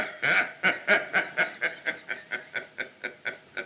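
A man laughing, a long run of chuckles at about four or five a second that slowly grow quieter.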